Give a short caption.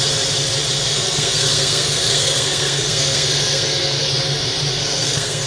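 1969 Pontiac Firebird engine running steadily.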